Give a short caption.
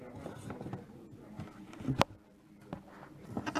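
Blue data cable paying out of its cardboard box, rubbing and scraping against the box and its own coil in an irregular run of scrapes and ticks.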